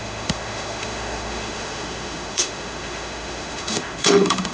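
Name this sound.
pouring water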